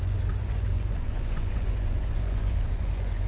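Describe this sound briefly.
Low steady engine drone of a passing ship, over an even hiss of wind and sea.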